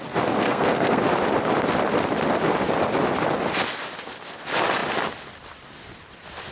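Frost-covered tent fabric rustling and crackling as it is handled while camp is packed up. It is loud for about three and a half seconds, with another short burst a second later, then quieter.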